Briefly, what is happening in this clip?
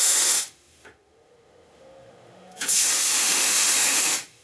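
Steel clanks and knocks as square tube legs are set against the steel plate.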